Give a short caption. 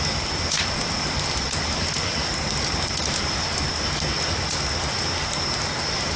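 Campfire crackling, with sharp pops scattered at irregular intervals, over a steady high-pitched chorus of crickets and a low rumble.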